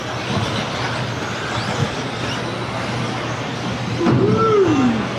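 Electric RC buggies running laps on a carpet track: a steady din of motors and tyres. About four and a half seconds in, one motor's whine swells, rising then falling in pitch.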